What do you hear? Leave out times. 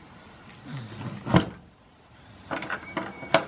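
Goat chewing its cud right at the microphone: a run of sharp crunching clicks from its teeth.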